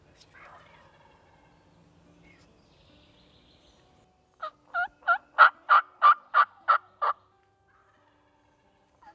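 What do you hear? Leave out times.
Turkey yelping: two runs of about a dozen quick, evenly spaced yelps.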